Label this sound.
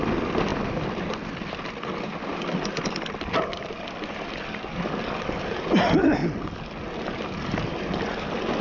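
mountain bike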